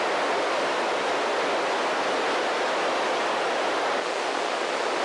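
Steady static hiss from a handheld FM radio's speaker tuned to the SO-50 amateur satellite downlink, with no voice on the channel: the squelch is open and no signal is coming through between transmissions.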